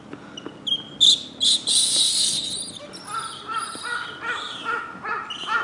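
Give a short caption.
Baby Japanese macaque screaming in fear: a few short squeaks.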